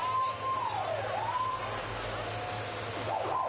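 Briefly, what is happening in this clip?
Fire engine siren wailing.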